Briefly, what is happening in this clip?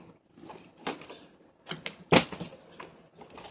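Partly filled plastic water bottles being flipped and landing on a hard surface: about six sharp knocks spread out, with fainter handling clatter and water sloshing between them.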